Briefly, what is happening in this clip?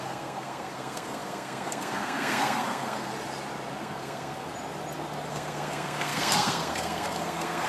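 Inside a moving car: a steady engine hum and tyre and road noise.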